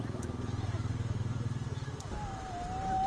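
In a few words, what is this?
engine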